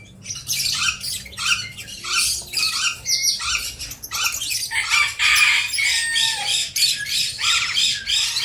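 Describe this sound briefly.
A flock of small parrots chattering, with a stream of short chirps and squawks. It comes in busy overlapping bursts.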